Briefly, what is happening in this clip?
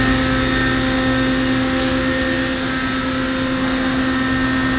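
Miyano LM-11 CNC lathe running: a steady machine hum made of several fixed tones.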